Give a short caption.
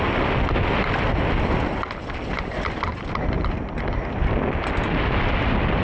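Wind rushing over the microphone as a mountain bike rides a dirt singletrack, with tyre noise and scattered clicks and rattles from the bike over bumps.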